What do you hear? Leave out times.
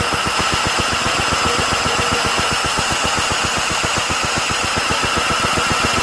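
Electric power tool's motor whining as it spins an antique 5 HP Briggs and Stratton engine over, cranking it without the engine catching.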